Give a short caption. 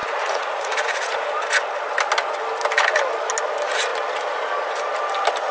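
Scattered light clicks and taps of hand tools on metal, over a steady hiss.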